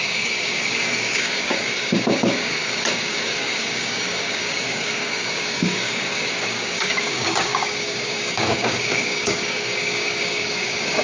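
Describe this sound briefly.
Preparing a shot at a La Pavoni lever espresso machine.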